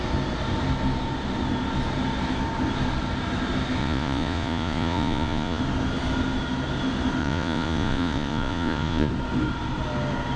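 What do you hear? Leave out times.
Portland MAX light rail train running at speed, heard from inside the car: a steady rumble of wheels on the track with a constant motor hum.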